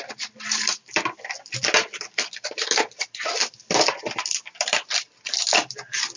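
A trading-card pack's wrapper being crinkled and torn open by hand: an irregular run of sharp crackles and rips.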